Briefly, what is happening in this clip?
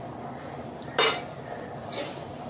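A steel spoon stirs green peas into biryani gravy in an aluminium pressure cooker.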